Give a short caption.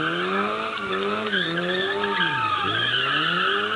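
Car engine revving up and down as the car is driven hard.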